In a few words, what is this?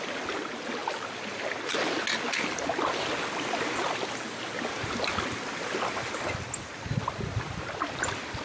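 lantern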